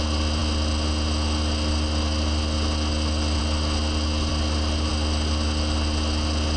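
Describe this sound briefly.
Steady electrical hum: a low drone with several fainter steady tones above it, unchanging, with no other sound.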